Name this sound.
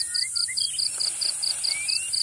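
birds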